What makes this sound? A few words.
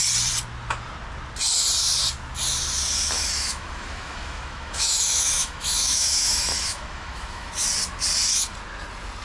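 spray paint can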